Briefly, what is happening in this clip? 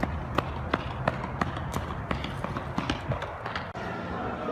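Skateboard on pavement.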